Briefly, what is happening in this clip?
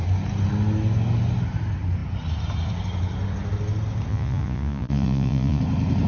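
Engines of classic American muscle cars rumbling as they drive by and pull away one after another, a deep, steady exhaust note, briefly rising as one accelerates. The sound changes abruptly several times as one car gives way to the next.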